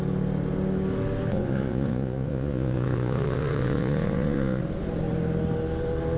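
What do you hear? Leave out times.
Kawasaki Z650's parallel-twin engine running steadily under way, heard from the rider's seat.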